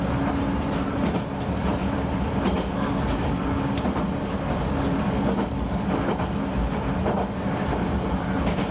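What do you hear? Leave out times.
Diesel railcar's engine idling while the train stands still, a steady low hum.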